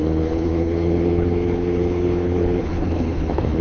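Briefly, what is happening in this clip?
Kawasaki Z900's inline-four engine running at a steady note while riding.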